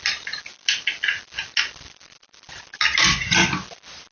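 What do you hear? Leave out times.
Plastic Lego bricks clicking and clacking as they are handled and pressed together.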